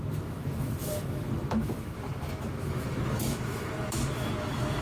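Plastic paint tins and their lids being handled and set down on a counter: three sharp knocks among a few smaller clatters, over a steady low rumble.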